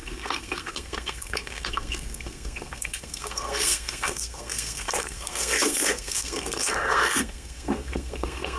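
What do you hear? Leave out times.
Close-miked chewing of a mouthful of creme brulee cookie ice cream: wet mouth and lip smacks with scattered sharp clicks and crunches. There are louder bursts of chewing now and then.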